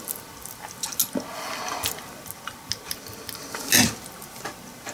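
Fork and knife working through stewed pork and its jelly on a plate: soft wet sounds and a few light clicks, with one sharp clink of the knife on the plate about four seconds in.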